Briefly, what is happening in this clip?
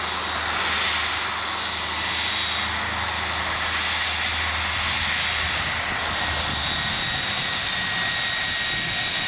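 Boeing 757-200's twin turbofan engines running at taxi power: a steady jet rush with a high whine held on two steady pitches.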